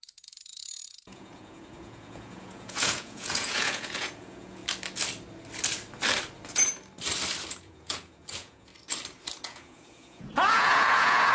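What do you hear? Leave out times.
Small metal motorcycle engine parts (cam chain, gears, pins) clinking against each other and a plastic tub as a hand rummages through them, searching for a missing crank pin. It is a run of irregular sharp clinks.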